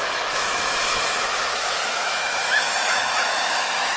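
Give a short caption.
Large-scale radio-controlled Bell 47G-3B-1 model helicopter, powered by a Wren 44 turbine, flying with a steady whine and rotor sound.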